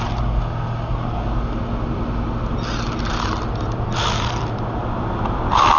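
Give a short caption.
Cordless electric ratchet driving a fastener into a truck door.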